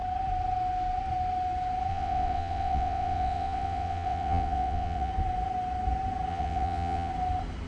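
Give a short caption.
A train-approach warning tone sounds at the platform.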